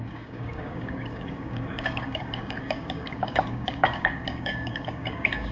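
Metal fork whisking a thin liquid mix in a bowl, clinking rapidly and unevenly against the bowl from about one and a half seconds in. A steady low hum runs underneath.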